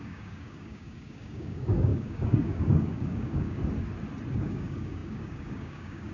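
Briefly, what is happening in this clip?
Steady rain.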